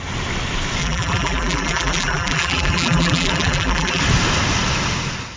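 Small waves breaking and washing up a sandy shore: a steady rushing of surf that fades in at the start and cuts out just before the end.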